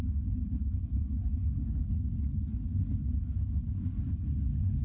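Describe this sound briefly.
Sixteen Cobre subwoofer boxes with 18-inch Betavo triple-magnet drivers playing a very loud, steady deep bass, with almost nothing above the low end.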